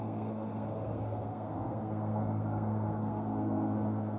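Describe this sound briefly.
A steady low engine-like hum runs throughout.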